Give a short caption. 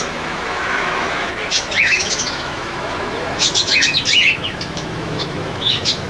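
Caged parakeets chirping: many short, high chirps at irregular intervals.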